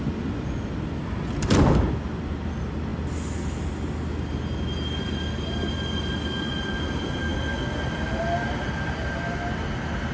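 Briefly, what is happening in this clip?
Los Angeles Metro light rail trains at a platform. A standing train hums steadily.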